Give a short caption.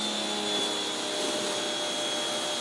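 Pressure washer running as it sprays through a foam cannon.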